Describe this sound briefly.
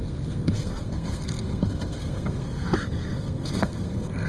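Scattered light knocks and clicks of fishing gear being handled against a kayak, about five in all, over a steady low rush of wind and water.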